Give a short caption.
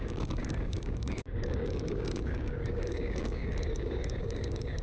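Wind buffeting hard on a bike-mounted camera's microphone during a fast road-bike descent, a loud, steady, deep rumble with the bicycle's tyre noise underneath.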